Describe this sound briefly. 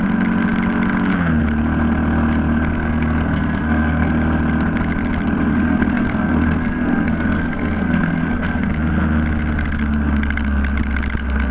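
Cagiva W16's single-cylinder four-stroke engine running under way at road speed, with rumbling wind noise on the microphone.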